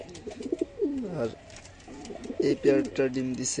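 Domestic racing pigeons cooing in a loft: low, gliding coos, one falling away about a second in and more clustered near the end.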